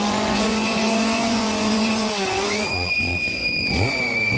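Chainsaw revving, held at high revs for about two and a half seconds, then dropping off and revving up again near the end. A long high-pitched squeal rides over it from about three seconds in.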